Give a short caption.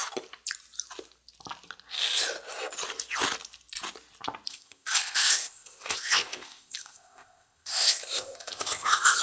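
Close-miked biting and chewing of a frozen cup treat: irregular bursts of sharp, icy crunches with short quiet pauses between bites.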